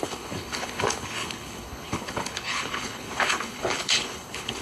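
Pages of a picture book being handled and turned: a few short papery rustles and taps, the loudest about four seconds in.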